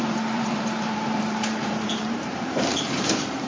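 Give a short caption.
Diesel engine of a New Flyer D40LF city bus heard from on board, its note rising and falling as the bus speeds up, shifts and slows.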